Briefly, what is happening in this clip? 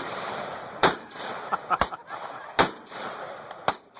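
Full-auto fire from a short-barrelled automatic rifle.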